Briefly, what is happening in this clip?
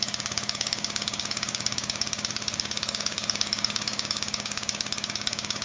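Small Lego Technic pneumatic flat-twin (boxer) engine running fast: a rapid, steady clatter of its plastic pistons, valve and crankshaft with an even hiss of air.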